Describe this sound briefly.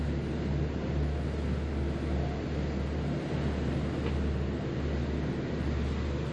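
Steady low drone of a Carver 504 motor yacht's twin diesel engines running under way, with a constant rushing noise over it.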